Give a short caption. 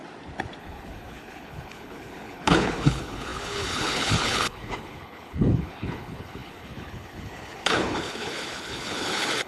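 Cliff jumpers hitting the sea one after another.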